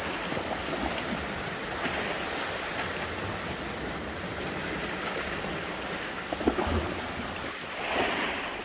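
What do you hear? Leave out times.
Sea surf washing in continuously, rising and falling in slow swells, with wind rumbling on the microphone.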